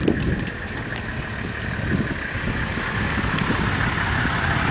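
Vehicle engine idling steadily, with a low rumble and a steady hiss, as from a game-drive vehicle stopped to watch elephants.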